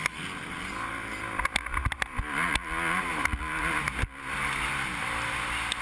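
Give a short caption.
Yamaha motocross bike engine being ridden hard around a dirt track, its pitch climbing and dropping again and again through throttle changes and gear shifts, with scattered knocks from the bumps, heard from a helmet-mounted camera.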